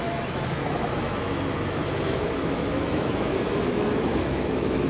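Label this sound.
engine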